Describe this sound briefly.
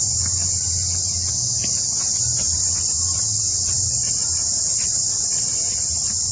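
Steady, high-pitched shrilling of an insect chorus, unchanging throughout, over a low rumble.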